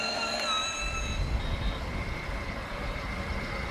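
Battery-powered ride-on toy car driving: a high whine in the first second or so, then a steady low rumble for the rest.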